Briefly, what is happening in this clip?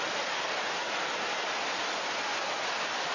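The Rain Oculus whirlpool waterfall: a thick column of water draining from a swirling ceiling bowl and crashing into the pool below, a steady, unbroken rushing hiss.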